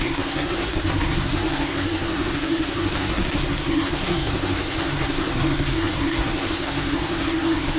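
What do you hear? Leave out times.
Steady rain with many small drop ticks, over a constant low tone.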